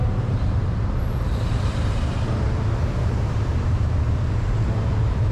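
Steady low rumble of vehicle and road traffic noise, with a brief rise in hiss about one and a half seconds in.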